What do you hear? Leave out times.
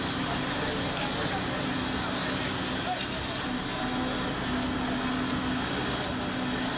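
Construction machinery engine running steadily with a constant low hum, with workers' voices in the background.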